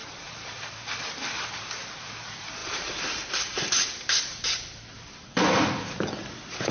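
Four short hissing bursts in quick succession, then a sudden loud thump a little after halfway that dies away, followed by a couple of light knocks.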